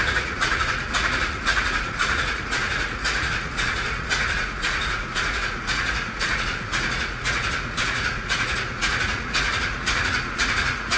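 Atlas-Imperial marine diesel engine running in a tugboat's engine room: a steady, even beat of about three knocks a second over a low running rumble.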